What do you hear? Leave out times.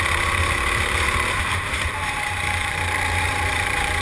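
Rental go-kart's small engine heard from onboard at full throttle, its pitch rising and falling, with two brief dips as the throttle is lifted, over a steady low rumble of wind on the microphone.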